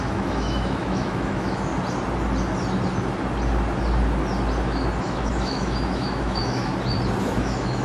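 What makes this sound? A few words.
birds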